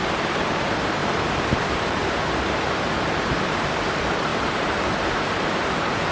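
Steady even rushing noise with no voice, with a single faint click about one and a half seconds in.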